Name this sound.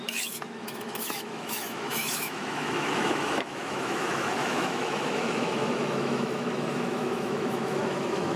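knife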